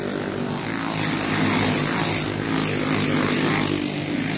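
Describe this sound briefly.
A pack of dirt-oval racing karts with small single-cylinder clone engines running hard around the track. The sound swells several times as karts pass close by.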